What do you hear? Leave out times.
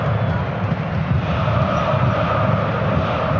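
Football stadium crowd.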